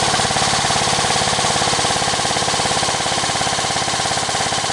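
ICS CXP-UK1 MTR airsoft electric rifle firing a long full-auto burst, its gearbox cycling in a rapid, even rattle of shots. The steady fire shows the Modify mid-cap magazine feeding without trouble.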